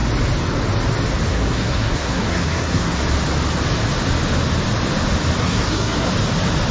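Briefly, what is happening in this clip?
Steady rushing of an artificial rockwork waterfall pouring into a pool.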